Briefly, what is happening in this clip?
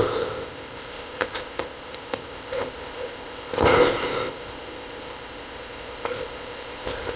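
An embroidery needle pushed through fabric stretched tight in a hoop and the thread pulled through after it, while working satin stitch.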